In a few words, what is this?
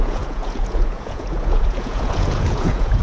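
wind noise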